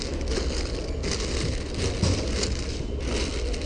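Clear cellophane flower sleeves crinkling in repeated bursts as wrapped bunches of flowers are handled, over a steady low rumble.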